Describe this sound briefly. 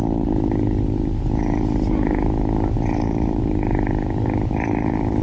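A kitten purring steadily, picked up close.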